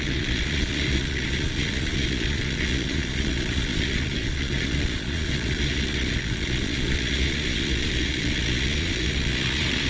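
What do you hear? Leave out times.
Steady, loud roar of wind rushing over the microphone, mixed with the engine and tyre noise of a SYM GTS 250 scooter cruising at open-road speed.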